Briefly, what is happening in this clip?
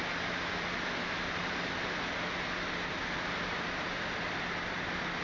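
Steady rush of airflow over a model glider's onboard camera in flight, with a faint low steady hum beneath it.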